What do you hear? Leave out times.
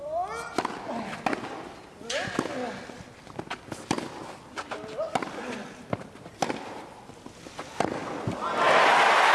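Tennis balls struck by rackets and bouncing on a grass court, a series of sharp pops.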